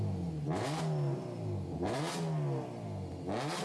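Car engine being free-revved: three sharp blips, each climbing quickly and falling back to idle, about every second and a half.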